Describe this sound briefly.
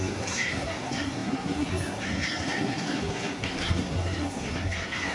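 Paris Métro MF67 train pulling out of the station.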